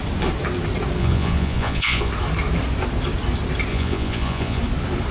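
A person chewing a sauced chicken wing: faint, irregular mouth clicks, with one sharper click about one and a half seconds in.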